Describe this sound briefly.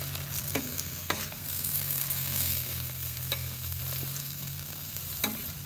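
Birria tacos frying on a steel flat-top griddle.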